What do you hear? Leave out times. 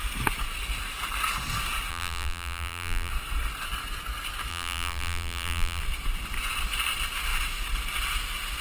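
Mountain bike riding over a rough, frosty dirt trail: steady tyre and frame rattle, with low wind buffeting on the microphone and a few harder bumps.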